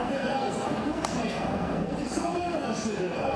Istanbul, Besşiktaş, football fans watching the derby
Live broadcast of the football derby between Beşiktaş (this part of the city) and Fenerbahçe (other side of the Bophorus, Kadıköy). These locals support their team from this backyard, discussing a yellow card against Beşiktaş with the arbitrary on the tv screen.